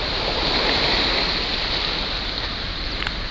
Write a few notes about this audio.
Small fishing port, Sound of the waves, The weather is very hot